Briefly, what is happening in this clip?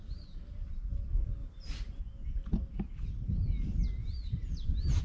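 Short, high chirping calls, each rising and falling in pitch, in two runs of several notes.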